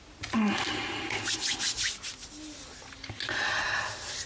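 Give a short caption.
Sheets of craft paper and card being handled: rustling and rubbing, with a few sharp crackles.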